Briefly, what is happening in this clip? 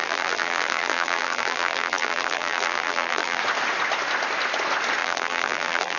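Theatre audience applauding steadily: dense, continuous clapping from many hands.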